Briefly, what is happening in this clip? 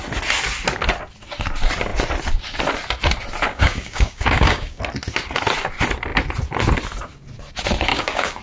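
Pages of a large hardback book turned quickly by hand, one after another: a continuous, uneven run of paper flips and rustles as each thin page is lifted and swung over.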